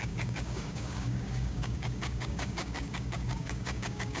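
Barbed felting needle stabbing rapidly in and out of wool: faint quick pokes, about six a second, with a brief pause about a second in.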